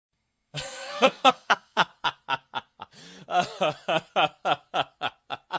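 A person's snickering laugh: a run of short, pitched huffs, about four a second, starting about a second in with a short break around the middle.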